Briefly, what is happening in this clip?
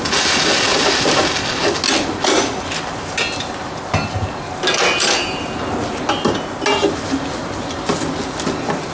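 Irregular clinks, knocks and scraping of metal tools being handled and worked at a hollow-body electric guitar's neck joint.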